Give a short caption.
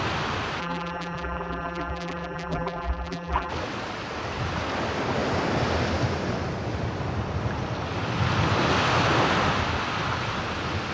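Sea waves breaking and washing in.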